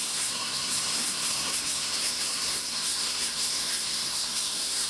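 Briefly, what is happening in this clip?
Polyurea spray gun hissing steadily as it sprays a lining onto the steel tank. The material is applied at about 2200 psi and 165 degrees.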